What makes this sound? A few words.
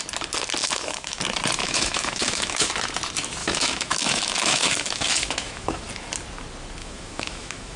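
plastic bag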